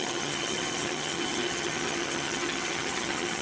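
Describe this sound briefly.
Kenwood Chef stand mixer running its mincer attachment with a steady motor whine while beef strips are pushed through the mincer and ground.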